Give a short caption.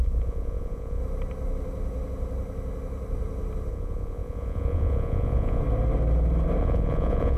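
Cirrus SR22T's turbocharged six-cylinder engine and propeller running steadily at low power.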